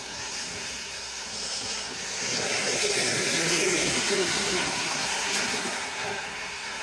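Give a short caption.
Road traffic passing: cars and a heavy dump truck driving by.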